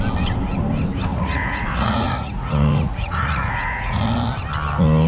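Wild animals calling: a series of honking calls, with two short, low calls about two and a half and four and a half seconds in.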